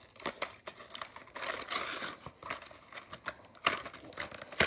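The cardboard backing card and plastic blister of a toy-car package being torn open by hand: irregular tearing and crinkling, with a couple of sharp clicks near the end.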